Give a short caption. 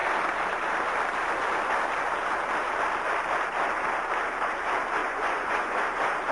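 A crowd applauding, a steady dense clapping that goes on without a break.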